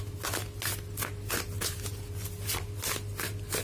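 A deck of tarot cards shuffled by hand, the cards slapping and flicking against each other in short, irregular clicks, about three or four a second.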